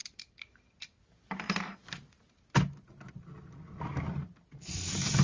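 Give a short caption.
Pre-war Meccano clockwork motor being wound with its key.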